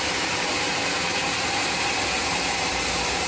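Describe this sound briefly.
Band sawmill machinery running steadily: a constant motor drone with a steady whine, with no cutting yet.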